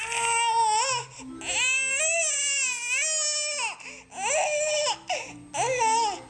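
Baby's new small 'growl' noise: four loud, pitched calls that rise and fall, the longest about two seconds in the middle, the others short.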